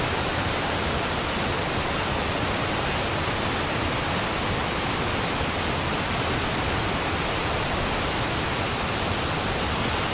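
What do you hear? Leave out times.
Steady pink noise: an even, unchanging rushing hiss spread across all pitches, the masking bed of a subliminal audio track.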